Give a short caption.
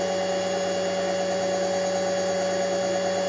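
Whirlpool FL 5065 front-loading washing machine in its 600 rpm spin.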